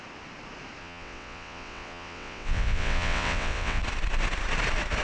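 Steady rushing of the Steinsdalsfossen waterfall, at first fainter, then much louder and deeper after a sudden jump about two and a half seconds in.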